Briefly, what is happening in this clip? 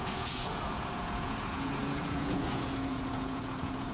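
Lodal EVO garbage truck running, with a low hum from the packer hydraulics that cuts in and out, and clanks and bangs as wheeled carts are tipped into the side hopper.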